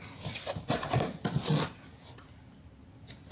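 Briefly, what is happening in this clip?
Paper cards and cardboard packaging handled by hand.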